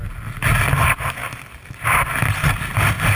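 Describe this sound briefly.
Snowboard cutting through deep powder snow.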